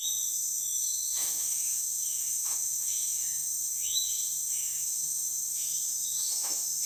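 Steady, high-pitched chorus of rainforest insects, several pitches droning together without a break, with faint short bird chirps now and then and a brief louder noise near the end.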